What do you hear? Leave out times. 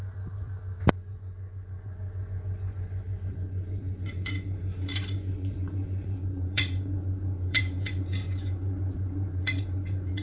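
A cat eating chopped hard-boiled egg off a china plate: scattered small wet clicks of chewing and licking, with now and then a light clink on the plate. Under it runs a steady low hum with a fast, even flutter.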